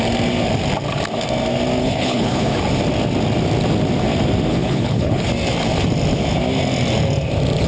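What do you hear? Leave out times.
Racing quad bike's engine heard from on board during a lap, its pitch rising and falling again and again as the throttle is opened and closed.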